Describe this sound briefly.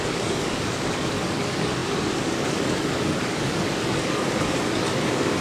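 Model train running along layout track, a steady rolling rush of wheels on rail with motor hum from a pair of Union Pacific-painted diesel locomotives pulling covered hoppers.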